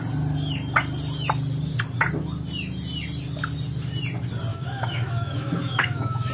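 Fowl calling in a run of short, falling chirps and clucks, about two a second, over a steady low hum.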